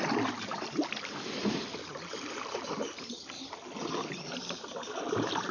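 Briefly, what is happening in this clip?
Wooden paddle strokes pulling through river water beside a canoe, with irregular splashing and water washing along the hull, and a couple of sharp knocks.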